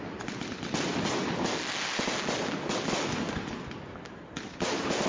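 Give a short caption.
Aerial fireworks display.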